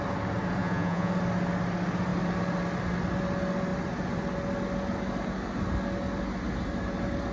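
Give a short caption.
Scania R400 8x4 tipper's six-cylinder diesel engine idling steadily, a low hum with a held tone that fades and comes back a couple of times.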